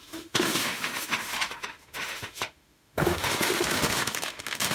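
A clear plastic bag and shredded crinkle-paper filler rustling and crackling as the bag is lifted out of a cardboard box, with a brief drop to silence just before three seconds in.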